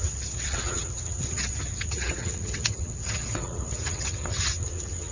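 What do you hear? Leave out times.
Insects in a sugarcane field making one steady high-pitched drone, with irregular crunches and rustles of dry cane leaves from footsteps through the crop.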